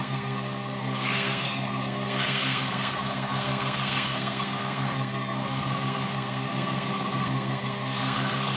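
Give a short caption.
Belt grinder running with a steady motor hum, and a hissing rasp each time the edge of a thin sheath piece is pressed against the sanding belt, several times over, trimming the sheath's edge.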